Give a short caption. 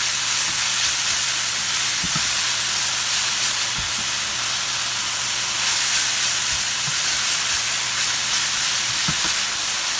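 Shredded cabbage and carrot frying in a stainless steel skillet on medium heat: a steady sizzle, with a plastic spatula stirring and a few soft knocks against the pan.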